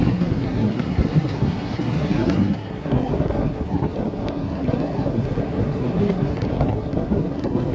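Steady rumble and wind buffeting from a vehicle driving on a snow-covered road.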